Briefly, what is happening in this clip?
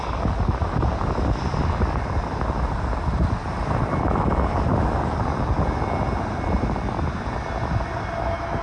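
Airbus A321neo (A321-251NX) on final approach, its CFM LEAP-1A turbofan engines making a steady rushing noise with a whine.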